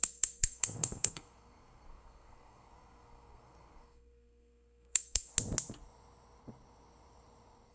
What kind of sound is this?
Sound effects > Objects / House appliances
FOODCook spark pop squeak hiss vibration echo tapping
The stove turns on with sparks and tapping, producing the sound of metal and gas igniting. Mexico City.
squeak, hiss, echo, tapping, vibration, pop, spark